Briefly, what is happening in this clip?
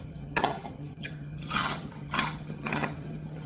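Close-up eating sounds: chewing squid, with wet lip smacks and mouth clicks over a steady low hum.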